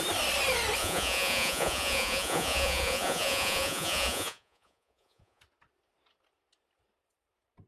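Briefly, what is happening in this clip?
Electric drill boring into wood: a short burst.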